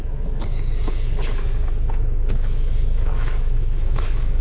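Car engine idling with a steady low rumble, overlaid by scattered rustles and clicks of clothing and gear being handled at the open rear hatch.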